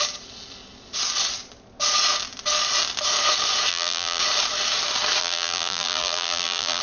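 Raw oxtail pieces being laid one at a time into an overheated, smoking frying pan, each one starting a sizzle as it hits the metal: two short bursts of sizzling at first, then continuous searing sizzle from about one and a half seconds in.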